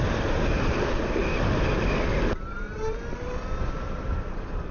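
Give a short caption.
Wind rushing over the microphone with tyre and road noise from a Zero SR/F electric motorcycle at speed, a faint whine from its electric motor underneath.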